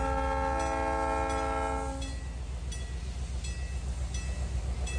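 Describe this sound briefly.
Approaching diesel locomotive sounding its multi-tone air horn in four blasts, long, long, short, long, the pattern sounded for a grade crossing, over the steady low rumble of its engine.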